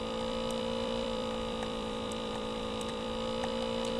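Steady electrical hum in the recording, several fixed tones at once with no change in pitch, and a few faint ticks.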